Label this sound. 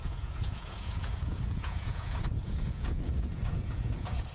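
steam locomotive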